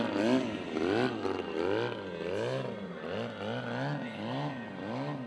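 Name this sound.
RC plane engine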